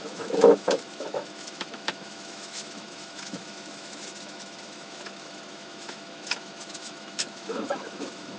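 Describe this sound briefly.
Gloved hands kneading and rolling a soft castella-and-cream-cheese mixture into balls.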